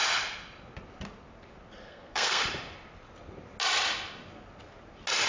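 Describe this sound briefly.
10 m air pistols firing in turn.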